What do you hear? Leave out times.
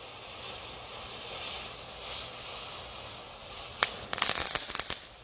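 Showtime Fireworks Funky Fountain, a consumer ground fountain firework, spraying sparks with a steady hiss broken by several loud spells of crackling.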